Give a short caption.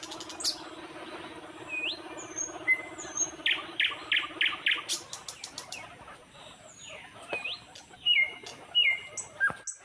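Birds calling: quick runs of sharp chirps and short whistled notes that dip and rise, repeating throughout.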